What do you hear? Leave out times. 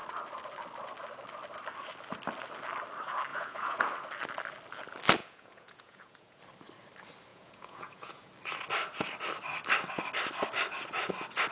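Dogs gnawing hard Chew Lotta chew bones: rapid clicking and crunching of teeth on the chew.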